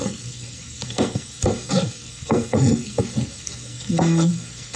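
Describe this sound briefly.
Santoku knife chopping bok choy stems on a wooden cutting board.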